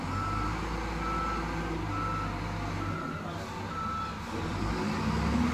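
SDLG wheel loader's diesel engine running, with its reversing alarm beeping five times, about once a second, and stopping about four and a half seconds in. The engine grows louder near the end.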